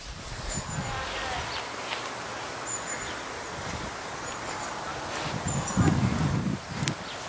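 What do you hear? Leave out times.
Outdoor garden background with brief high bird chirps now and then.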